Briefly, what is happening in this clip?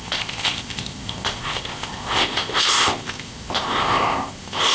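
Toasted sandwich being torn apart by hand in plastic disposable gloves: the crisp crust crackles and the bread tears.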